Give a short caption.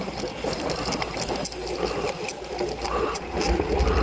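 Cyclocross bike ridden hard over rough grass and dirt, heard from a camera mounted on the bike: steady rattling of the bike and tyre noise, with stretches of low rumble on the microphone.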